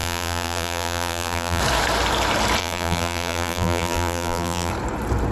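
Milk mixture poured through a wire-mesh strainer into a pan of toasted vermicelli: a steady trickling, splashing stream of liquid that eases off near the end.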